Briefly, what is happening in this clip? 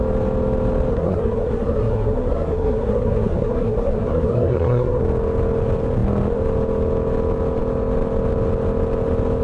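Yamaha R7's parallel-twin engine through a TOCE full-system exhaust, running under way at a steady pitch.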